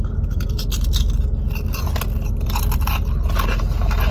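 Someone crunching and chewing a mesquite barbecue potato chip: a run of irregular crisp crunches.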